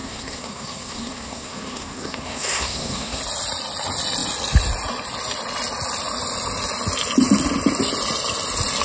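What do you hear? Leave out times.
Fish frying in a pot of hot oil over a wood fire.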